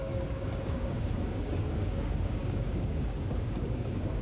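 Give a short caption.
Rigi rack-railway train running along its track: a steady low running noise.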